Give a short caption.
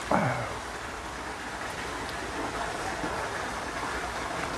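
Steady rain falling, an even hiss with no let-up.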